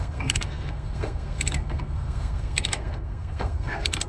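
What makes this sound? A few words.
chain binder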